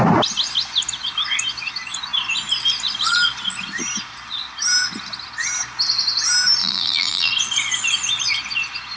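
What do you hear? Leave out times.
Several small songbirds chirping and singing, with short high calls and trills overlapping.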